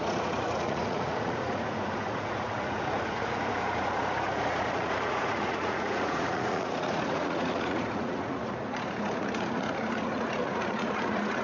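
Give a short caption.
Vintage tractor engines running as a procession of tractors climbs a dirt track and passes close by one after another, a steady engine clatter that swells and eases a little as each tractor goes past.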